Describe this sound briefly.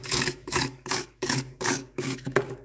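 A hand scraping thick frost from the inside of a freezer compartment.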